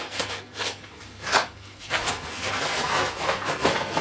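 Rustling of a Mountain Laurel Designs Exodus backpack's fabric and small packed items as they are pushed into its top lid pocket: several short rustles, then a longer continuous rustle in the second half.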